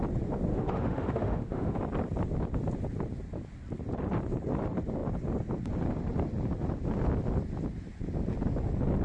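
Strong wind buffeting the microphone in gusts, a heavy low rumble that cuts off abruptly near the end.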